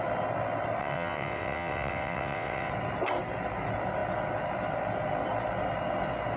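Steady hiss with a single sharp bang about three seconds in.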